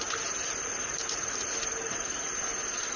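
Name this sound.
water tap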